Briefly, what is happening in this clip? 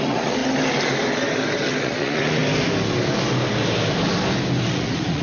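Several dirt-track sportsman modified race cars' V8 engines running hard on a clay oval, a loud steady engine drone as the field laps.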